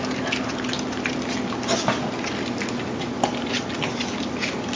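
Cavalier King Charles spaniel eating off a floor mat: quick, irregular wet clicks of licking and chewing, with a few sharper ones about two seconds in and again a little past the middle.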